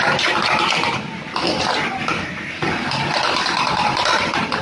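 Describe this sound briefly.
A spoon stirring a thick yogurt-and-spice marinade in a ceramic bowl, making quick, irregular clicks and scrapes against the bowl.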